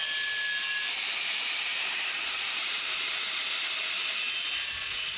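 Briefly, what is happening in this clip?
Corded Porter-Cable angle grinder with a cutoff wheel cutting through the steel points of a push mower's blade adapter.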